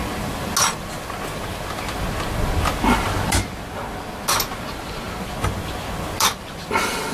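Sharp, irregular clicks and knocks as chrome push-on control knobs are worked off a transistor radio's top panel by hand, about five in all, with a short rustle of handling near the end.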